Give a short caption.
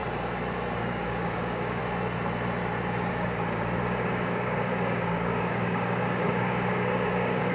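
JCB backhoe loader's diesel engine running as the front loader bucket pushes soil, growing steadily louder.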